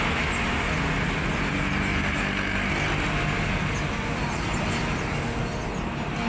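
Steady road traffic noise that swells as a vehicle passes about one and a half to two and a half seconds in, with a few faint, brief high chirps from small caged birds.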